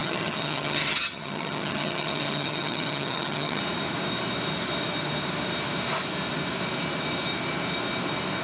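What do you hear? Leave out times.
Train noise in an electrified rail yard: a dense, steady rumble.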